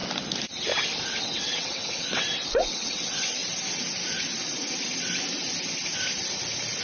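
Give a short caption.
Amazon parrot nibbling and tearing at grass roots and plant stems with its beak: small crunches and clicks.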